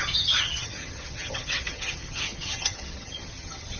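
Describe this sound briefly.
A kitchen knife cutting through the crisp flesh and core of a raw red bell pepper.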